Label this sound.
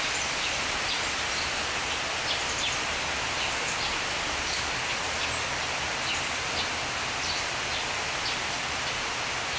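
outdoor ambience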